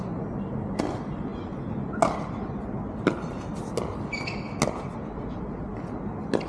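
Pickleball paddles striking a plastic pickleball in a warm-up rally: five sharp pocks, about one to two seconds apart.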